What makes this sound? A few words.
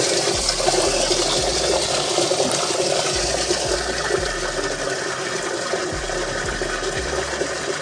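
livewell pump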